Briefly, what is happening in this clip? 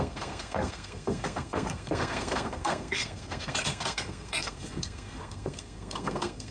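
Rummaging through a wooden cupboard: metal utensils and crockery clink and clatter among irregular knocks of wood.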